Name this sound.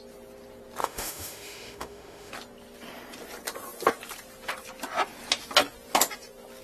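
handling noise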